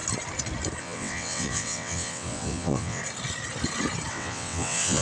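Wind buffeting a microphone that is moving along a road, giving irregular low rumbles and gusts over road noise.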